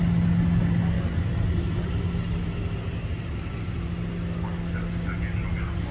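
Large truck's engine idling steadily: a low hum over a rumble, a little louder at the start.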